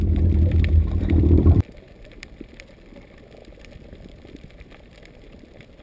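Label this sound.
boat motor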